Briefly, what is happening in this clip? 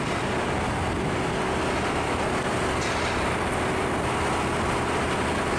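Steady city traffic noise on a rain-wet avenue, with a heavy truck's diesel engine running.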